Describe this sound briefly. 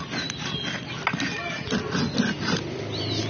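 Stone roller grinding dry fenugreek and fennel seeds on a flat stone slab (shil-nora), rubbing and scraping back and forth as the seeds crush to powder.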